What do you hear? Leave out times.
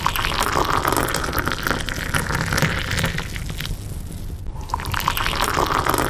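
Rushing, gushing water, looped.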